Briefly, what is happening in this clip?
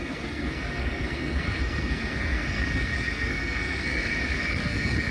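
A train running across a steel railway bridge.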